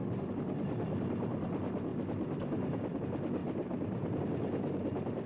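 Bell UH-1 Huey helicopter lifting off and hovering, its rotor beating in a rapid, steady chop over the turbine's running noise.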